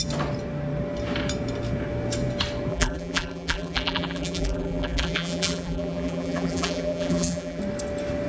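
Farrier's hammer striking in short, irregular runs of sharp taps, with a quicker flurry of light taps a little past three and a half seconds in, over a steady tone.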